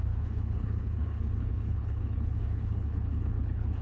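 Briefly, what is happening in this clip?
Steady low machinery rumble with no change, typical of a ship's engine-room background.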